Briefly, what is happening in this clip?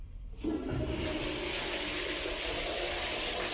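Commercial flush-valve toilet flushing.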